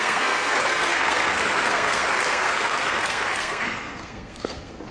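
Theatre audience applauding, dying away about four seconds in; then a few sharp taps of dancers' steps on the stage floor.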